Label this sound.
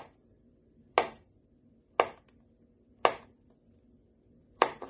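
water tap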